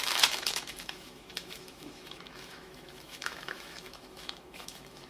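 Small plastic zip-lock bags of diamond painting drills crinkling as they are handled and gathered into a larger plastic bag. The crinkling is densest in the first second, then thins to fainter scattered rustles.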